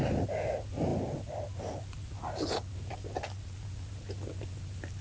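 Close-miked eating sounds of a person eating fried tilapia. A loud breathy burst comes at the start, then a few chewing sounds, then a sharp breathy intake about two and a half seconds in with a click after it. Faint mouth clicks follow over a steady low hum.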